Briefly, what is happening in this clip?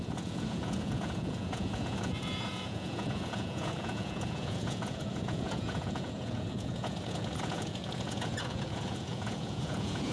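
Running noise of a moving auto-rickshaw heard from on board: a steady rumble of wind and road, with scattered small knocks and rattles.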